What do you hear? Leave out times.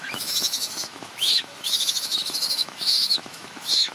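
Steady rain with repeated loud, shrill animal calls over it.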